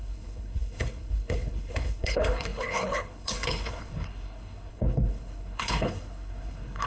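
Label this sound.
kitchen mixer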